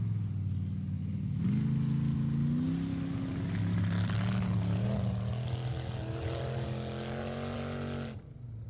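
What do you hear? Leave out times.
Formula offroad competition buggy's racing engine revving hard, its pitch climbing and falling again and again as it powers up a steep dirt hill climb.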